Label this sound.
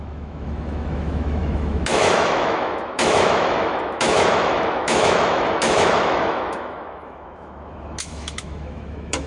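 pistol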